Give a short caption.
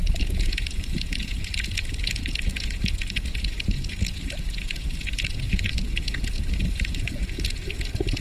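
Underwater sound picked up through a camera's waterproof housing: a muffled low rumble of moving water with a constant crackle of small clicks, and a few louder knocks now and then.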